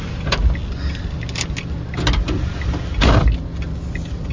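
Car door being shut: a few small clicks and knocks of handling, then one loud thump as the door closes about three seconds in.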